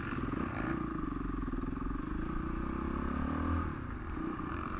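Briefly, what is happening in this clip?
Honda CRF450R's single-cylinder four-stroke engine running under load, heard from onboard the bike, its pitch rising and falling with the throttle.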